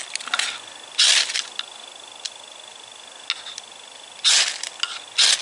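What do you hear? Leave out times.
Knife scraping down a ferro rod, struck about a dozen times in short, sharp, irregular strokes to throw sparks onto birch bark and fatwood tinder to light a fire.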